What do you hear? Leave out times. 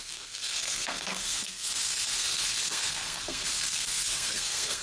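Plastic bubble wrap crinkling and rustling as it is handled and pulled off a small cardboard box.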